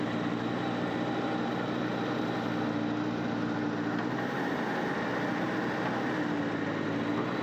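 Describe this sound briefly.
JCB backhoe loader's diesel engine running steadily under working load, heard from the operator's cab as the backhoe arm digs.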